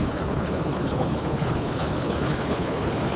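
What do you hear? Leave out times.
Ocean surf: waves breaking and whitewater washing over the sand in a steady, even rush.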